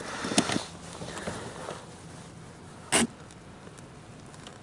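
Close handling of fishing tackle while a soft-plastic craw trailer is threaded onto a jig: rustling of gloves and plastic with a few small clicks, then one short sharp click or snap about three seconds in, the loudest sound.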